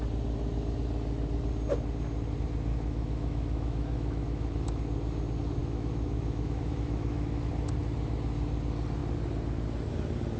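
Fishing boat's engine running steadily under way, a constant low drone, with the rush of the wake behind it.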